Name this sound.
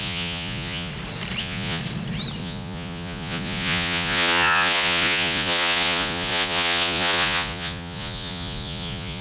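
footsteps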